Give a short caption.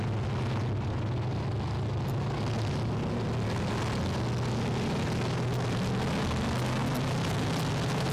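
Dirt-track stock cars' engines running hard around the oval, so loud that the recording distorts.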